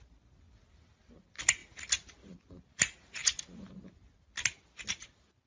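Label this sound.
toy grabber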